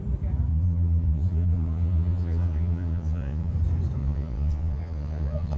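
Steady low rumble with faint voices in the background.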